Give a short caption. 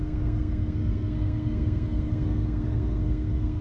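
Boeing 737-800's CFM56-7B turbofan engines at climb power just after takeoff, heard from inside the cabin beside the wing: a loud, steady low rumble with a steady hum over it.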